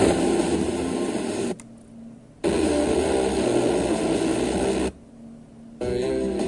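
FM radio tuner stepping through the band: weak, static-laden station audio full of hiss that cuts out twice for about a second as the tuner mutes between frequency steps, then comes back.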